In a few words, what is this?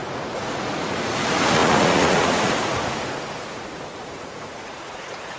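noise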